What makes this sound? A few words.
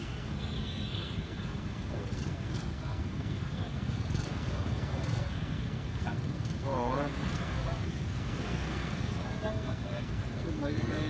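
traffic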